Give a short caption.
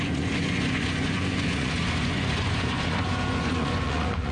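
Diesel engine of compact earthmoving equipment running steadily under working load.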